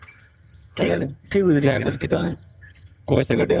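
A steady high-pitched drone of insects chirring in grassland. A man's talk comes over it from about a second in for a second and a half, and again near the end.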